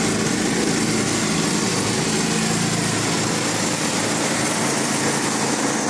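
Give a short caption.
Toro Power Shift 1028 snowblower's engine running steadily.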